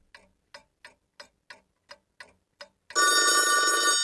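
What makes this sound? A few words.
clock, telephone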